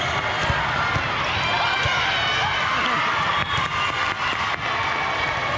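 Indoor volleyball play in a large, echoing hall: many voices of players and spectators calling and chattering over one another, with sharp ball impacts, several of them close together about three and a half to four and a half seconds in.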